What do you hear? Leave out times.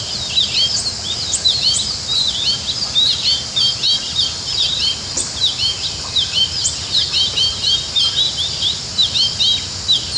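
Small songbirds chirping continuously.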